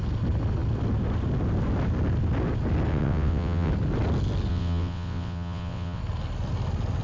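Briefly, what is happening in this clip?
Riding a motorbike through city streets.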